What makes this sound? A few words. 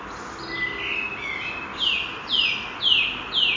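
bird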